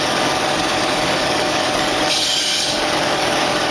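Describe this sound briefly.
Belt-driven stave mill machinery (stave saw and jointer) running steadily while cutting spruce barrel staves: a constant machine hum under the noise of blades going through wood.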